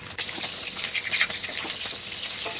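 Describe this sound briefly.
Tempeh slices frying in hot oil in a wok, a faint steady sizzle, with occasional light clicks of a metal spatula turning them.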